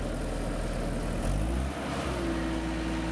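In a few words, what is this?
skid steer engine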